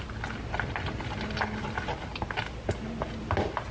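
A utensil stirring and scraping thick cream cheese and dip mix in a plastic container, making a run of irregular small clicks and taps against the plastic, with a few louder knocks near the end.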